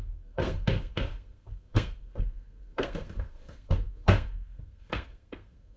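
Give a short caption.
A dozen or so irregular heavy thumps as a foot presses and stamps down on a toilet flange plate on a shower pan, forcing a dry-fitted PVC drain pipe down through the hole in a plywood floor; the first and last thumps are the loudest.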